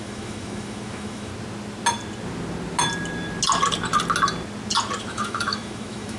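Two light glass clinks, then orange juice poured from a small glass into a champagne flute, splashing and trickling in two short spells.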